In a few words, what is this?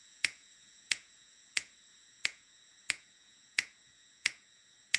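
metronome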